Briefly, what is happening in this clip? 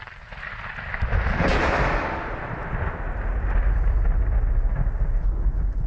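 Thunderstorm: rain with heavy rolling thunder.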